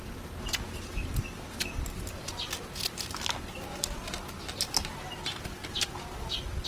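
Close-up eating sounds: a run of sharp clicks and smacks from chewing and pulling apart crab shells by hand, over a low background rumble.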